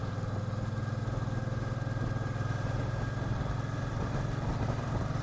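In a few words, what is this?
motorcycle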